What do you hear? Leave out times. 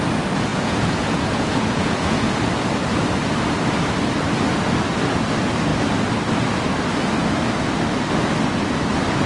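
Jōren Falls, a single waterfall plunging into a rock pool: a loud, steady rush of falling water.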